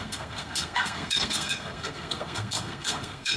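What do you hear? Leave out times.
About a dozen sharp, irregularly spaced clicks and knocks, like small objects being handled.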